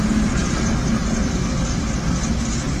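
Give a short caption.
British Rail Class 08 diesel shunter's engine running as it pulls its brake vans away, fading steadily with distance.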